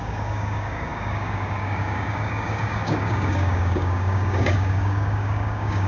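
Caterpillar 775E off-highway haul truck's V12 diesel engine running steadily with a low drone as the truck, loaded with scrap metal, moves off. Two short faint clicks come around the middle.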